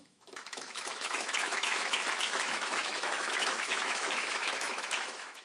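Audience applauding. It swells over the first second, holds steady, then fades away near the end.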